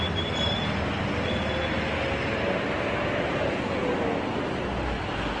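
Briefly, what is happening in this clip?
Street traffic: minibus and motorcycle engines running and passing, over a steady wash of road noise.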